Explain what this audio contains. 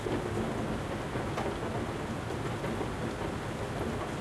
Rain on tin roof, dripping onto tin window sills
Pattering of rain on a metal roof, with water dripping onto the window sills. The windows are slightly open, so the noise isn't completely muted. Outside, rain falls onto concrete and asphalt
pattering, rain